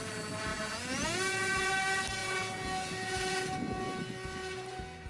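Electric motor and propeller of an X-UAV Talon mini RC plane throttled up for a hand launch: a whine that rises in pitch over about a second, then holds steady as the plane climbs away and fades near the end.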